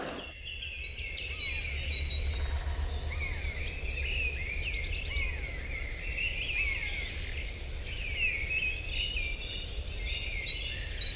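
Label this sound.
birds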